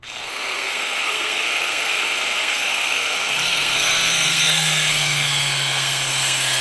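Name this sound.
angle grinder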